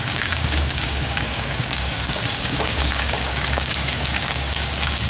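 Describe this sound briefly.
Small dried fish (daing) frying in hot oil in a wok: a steady sizzle with frequent sharp crackling pops. A steady low hum sits underneath.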